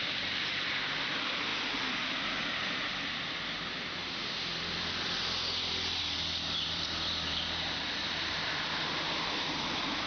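Street traffic: a steady wash of vehicle noise with a low, even engine hum underneath.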